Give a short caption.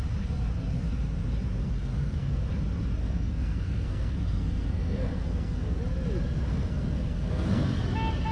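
Harley-Davidson motorcycle engines rumbling at low speed in a slow-moving group.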